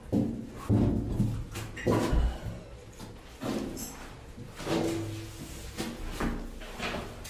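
Irregular knocks and bumps, about eight in all, each with a short ringing tail, echoing inside a steel submarine compartment. The loudest comes about a second in.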